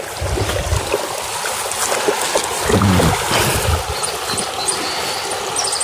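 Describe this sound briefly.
Shallow, stony creek trickling steadily.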